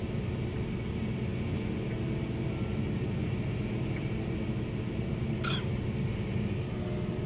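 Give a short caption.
Heavy diesel excavator engine running steadily, a continuous low rumble.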